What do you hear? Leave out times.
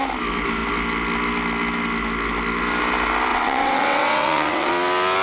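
Aprilia Tuono V4 1100 Factory's V4 engine through a baffled Austin Racing GP1R exhaust, heard onboard at track speed. The revs fall and rise through the bends.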